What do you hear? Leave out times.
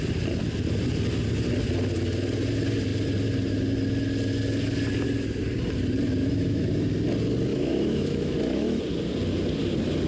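Off-road motorcycle engine running under varying throttle on a rough dirt trail.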